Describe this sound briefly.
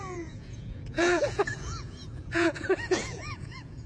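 Babies sneezing.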